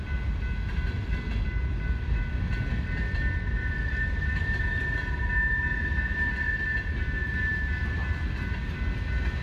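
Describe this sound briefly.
Freight cars of a BNSF mixed-freight train rolling past, a steady low rumble of wheels on rail.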